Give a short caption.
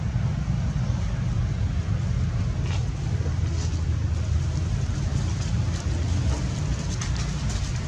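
Steady low rumble and even hiss of outdoor background noise, with scattered faint crackles.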